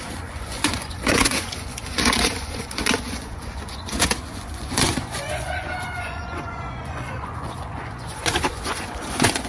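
Two gamecocks sparring: repeated sharp wing flaps and strikes as they fly at each other. A rooster crows once about halfway through.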